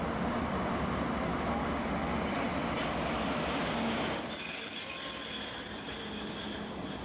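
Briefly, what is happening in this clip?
DE10 diesel-hydraulic locomotive rumbling past at low speed with its train of coaches.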